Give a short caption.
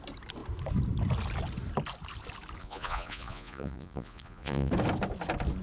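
Wind on the microphone and water against a small open fishing boat's hull, with scattered short knocks from the boat and gear.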